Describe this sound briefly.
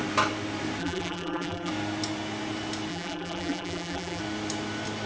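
A steady low machine hum.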